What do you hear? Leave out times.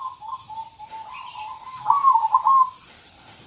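Zebra doves (perkutut) cooing.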